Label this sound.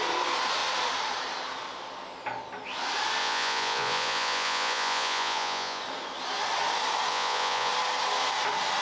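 power tool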